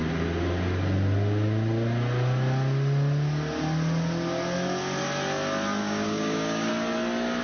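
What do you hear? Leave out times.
Toyota 4A-GE big-port 1.6-litre twin-cam four-cylinder making two full-throttle dyno pulls.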